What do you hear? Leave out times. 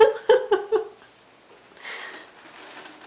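Gerbils scratching and rustling in the bedding of their tank, a patter of small scratches and clicks.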